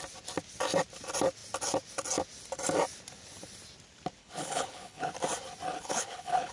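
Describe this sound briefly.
Kitchen knife chopping on a wooden cutting board: irregular cuts.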